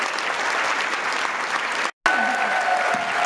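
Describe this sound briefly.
Audience applauding, steady and sustained.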